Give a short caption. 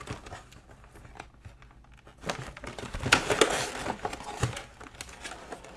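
Rigid clear plastic clamshell packaging crackling and clicking as hands flex and pry it apart to pull the calculator out. The noise is irregular.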